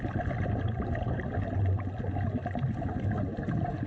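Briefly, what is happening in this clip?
Underwater camera audio: a dense, muffled rush of water with a low rumble and many fine crackles.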